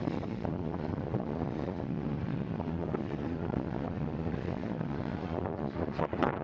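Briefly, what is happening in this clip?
Wind buffeting the microphone of a camera riding on a moving velomobile: a steady, loud, low rushing rumble.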